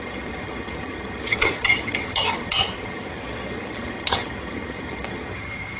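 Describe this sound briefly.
A fork clinking and scraping against the grill plate and a plastic container as grilled ground-turkey patties are lifted off a George Foreman electric contact grill.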